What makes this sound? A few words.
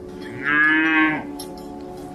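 cattle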